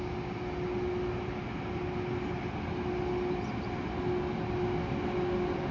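Electric locomotive approaching slowly at the head of a freight train: a steady rumble with a humming tone that comes and goes, growing slightly louder as it nears.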